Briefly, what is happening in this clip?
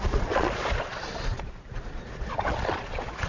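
Water splashing and sloshing against the side of a boat, with scattered knocks and clicks, as a hooked fish is fought close to the boat.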